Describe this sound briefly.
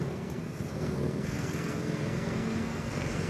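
Road traffic.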